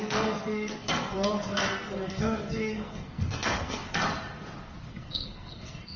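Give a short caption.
Squash rally: the ball cracking off rackets and the court walls in a string of sharp hits at irregular intervals, echoing in the court.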